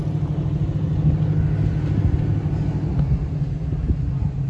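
An engine running steadily: a continuous low hum and rumble.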